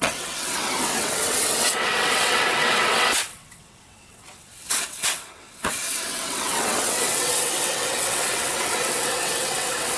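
Oxy-fuel cutting torch blasting through sheet steel: a loud, steady hiss for about three seconds. It drops away, gives three short bursts, then runs steadily again from about five and a half seconds in.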